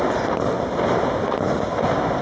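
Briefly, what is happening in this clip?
Fireworks going off.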